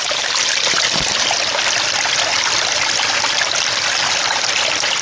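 Small spring-fed stream trickling and splashing steadily over rocks close to the microphone.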